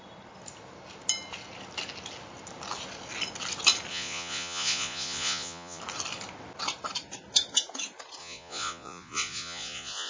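Steel spoon stirring and scraping a thick masala paste in a stainless steel bowl, with light irregular clinks of the spoon against the bowl.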